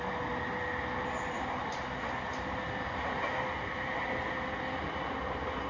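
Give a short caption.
Sotetsu 10000 series electric train running at steady speed, heard from inside the car: continuous wheel-and-rail rumble with a steady whine from its VVVF inverter and traction motors.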